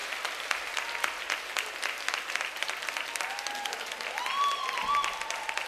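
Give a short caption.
Audience applauding, the clapping gradually thinning and fading away.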